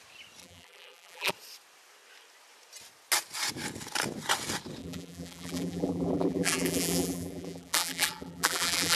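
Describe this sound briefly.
Hand digging tool striking hard, stony earth at the bottom of a pit.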